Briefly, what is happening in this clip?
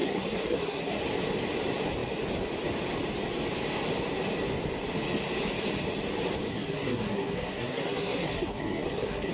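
Steady loud running noise of an ICF-rake passenger train at speed, heard at the open coach door: wheels rumbling and rattling on the rails along with rushing air.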